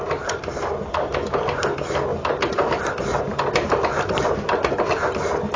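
D24 single-cylinder diesel engine turned over slowly by hand, with a steady run of fast mechanical clicks and rattles from its gears and high-pressure injection pump. The engine is not firing: it is being cranked to push fuel out of the pump's open delivery pipe and bleed it before the injector is fitted.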